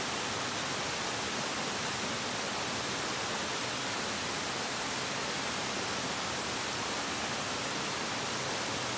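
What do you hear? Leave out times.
Steady rush of falling water from a mountain stream's cascades and waterfalls.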